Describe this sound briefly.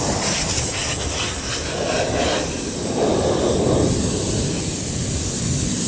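Gravity-feed compressed-air paint spray gun hissing steadily while spraying a motorcycle fuel tank.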